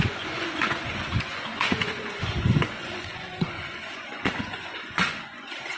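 Machete chopping into tender palmyra palm fruits (nungu): about five sharp blade strikes at uneven intervals, with fainter knocks between them.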